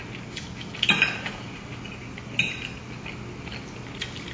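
Metal fork scraping and clinking against a plate while picking up food, a few sharp clinks with the loudest about a second in and another around two and a half seconds.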